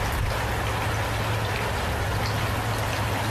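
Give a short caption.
Steady heavy rain falling and pattering on surfaces, with four soft low thumps spread through it.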